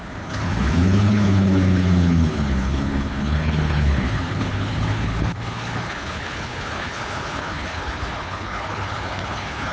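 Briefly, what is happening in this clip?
Street traffic running steadily.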